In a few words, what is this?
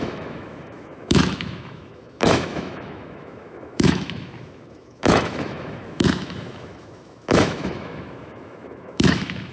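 firework cake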